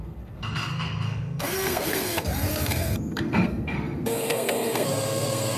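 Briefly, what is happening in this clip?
Clicks and scraping of wooden and metal parts being fitted by hand.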